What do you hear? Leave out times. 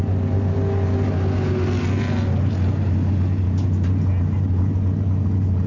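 NASCAR-style stock car's V8 engine idling with a loud, steady low rumble.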